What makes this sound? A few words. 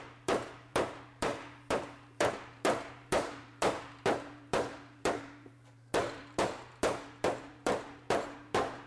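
slapper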